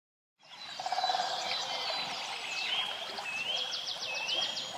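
Wild birds calling over a steady background hiss, starting suddenly a moment after silence. Among the calls are a whistle that rises then levels off, given three times, a fast run of high ticking notes, and a short low trill.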